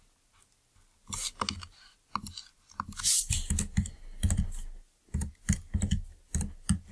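Computer keyboard keystrokes, irregular and several a second, starting about a second in and growing heavier in the second half, as code is copied and pasted.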